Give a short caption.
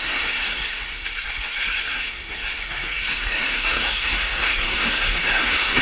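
Hiss of packed snow scraping under a rider sliding down a groomed ski slope, with wind rumbling on the microphone.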